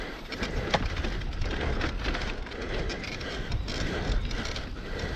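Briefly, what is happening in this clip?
Electric mountain bike rattling down a rough dirt trail: tyres rolling over roots and ruts, with frequent irregular knocks from the frame, chain and suspension over a steady low rumble.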